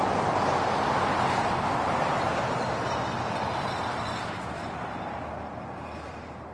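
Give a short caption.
Road traffic passing.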